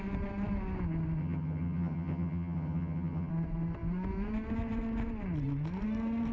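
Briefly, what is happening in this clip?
Pro Boat Rockstar 48-inch RC catamaran's gasoline two-stroke engine running at high revs, heard from on board the boat.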